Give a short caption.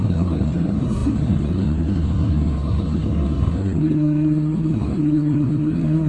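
Diesel engine of a Halla 130 wheel excavator running steadily under load, heard from inside the cab, with a hydraulic whine that rises and falls several times as the boom and bucket move earth.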